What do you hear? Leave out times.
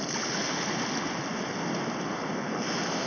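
Sea surf washing up a flat sandy beach.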